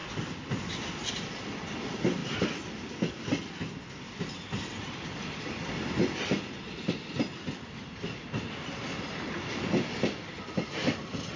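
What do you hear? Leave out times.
Empty rail-transport freight wagons rolling past close by, their wheels clacking over rail joints in an uneven rhythm over a steady rumble.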